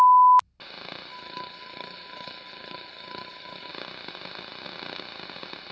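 Television test-card tone, one steady beep, that cuts off with a click under a second in, followed by a steady hiss of TV static.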